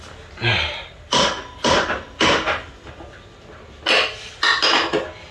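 Steel combination wrench clinking against the nut and brake-arm hardware of a mini bike's rear band brake as the nut is worked: about half a dozen sharp, unevenly spaced metallic clinks, a few ringing briefly.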